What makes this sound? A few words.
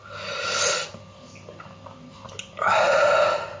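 breathing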